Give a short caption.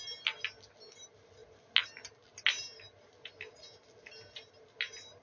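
Small hand-held chimes struck lightly for an energy-cleansing ritual: scattered bright tinkles, about half a dozen separate strikes, each ringing briefly.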